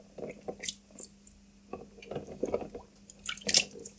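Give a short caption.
Plastic bag crinkling and water splashing as a bag of toy parts is handled and pushed down into a tub of warm water.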